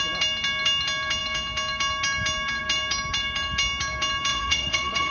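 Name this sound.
crossing bell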